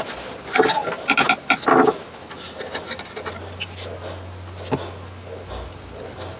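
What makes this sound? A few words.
hand saw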